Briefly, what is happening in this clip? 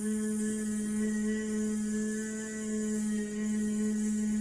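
A woman humming one long, steady, unbroken note with her mouth closed on the out-breath: the 'bee noise' of bee breath (bhramari pranayama).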